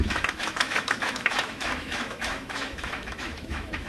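Audience clapping: a dense, irregular patter of many hands that eases slightly toward the end.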